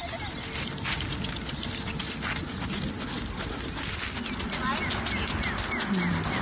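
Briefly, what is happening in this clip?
A horse's hoofbeats on arena sand as it trots and canters, a run of soft repeated thuds.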